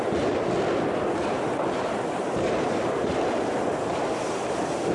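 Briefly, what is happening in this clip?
Ground firework fountain spraying sparks with a loud, steady hiss.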